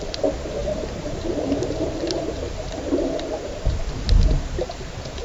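Underwater sound picked up through a camera's waterproof housing: a dull, muffled wash of water noise with a few faint sharp clicks. Low thuds about four seconds in are the loudest part.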